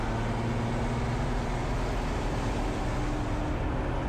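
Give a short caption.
Race truck's diesel engine running hard on track, heard from the passenger seat inside the cab, with loud continuous engine and road noise.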